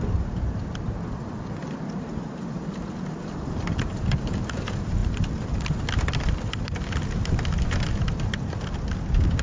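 Rain falling in a thunderstorm, with many single drops ticking sharply close by from about three seconds in. Under it runs a low rumble that swells at the start and again near the end.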